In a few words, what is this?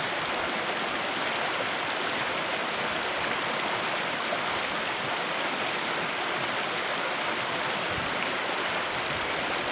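stream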